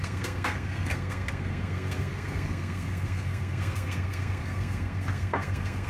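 Steady low rumble of road traffic, with a few light clinks of a metal spoon and china plates as dark soy sauce is spooned over plated chicken; a sharper clink comes near the end.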